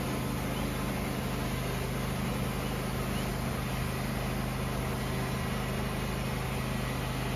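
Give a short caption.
Wood-Mizer LT35 portable band sawmill running steadily, its engine humming as the band blade saws a southern yellow pine log.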